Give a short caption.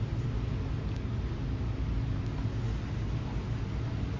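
A few short knocks of vegetables and a knife being set down on a bamboo cutting board.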